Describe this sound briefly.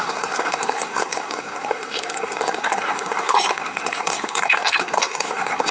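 Phillips screws being turned out of the back of a car heater control module with a hand screwdriver: small squeaks, scrapes and clicks, scattered unevenly.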